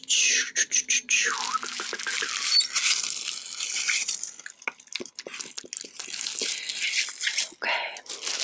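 Close-miked ASMR trigger sounds: quick dry mouth clicks and crackly, crinkling rubbing of hands near the microphone, with breathy hiss between them.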